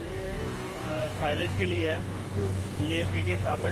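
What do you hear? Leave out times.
Men talking in conversation over a steady low hum.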